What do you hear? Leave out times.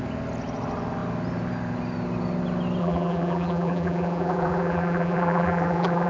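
Pietenpol Air Camper's freshly rebuilt engine and propeller droning steadily in flight.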